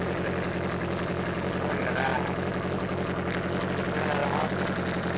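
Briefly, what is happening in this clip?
A 1982 Honda Gold Wing's flat-four engine idling steadily.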